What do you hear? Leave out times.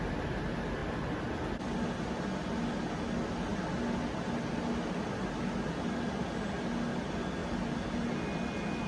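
Madrid Metro series 2000 train running into an underground station.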